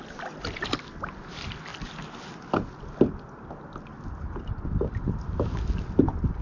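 Water and handling sounds around a fishing kayak: a low rumble with scattered light knocks and clicks, a sharper knock about two and a half seconds in. The rumble grows stronger in the second half.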